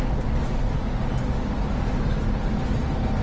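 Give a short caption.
City bus driving at motorway speed, heard from the driver's seat: a steady low drone of engine and tyre noise.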